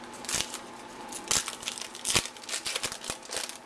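Foil trading-card pack wrapper being torn open and crinkled, a run of sharp rips and crackles, the loudest about a second and a half and two and a half seconds in.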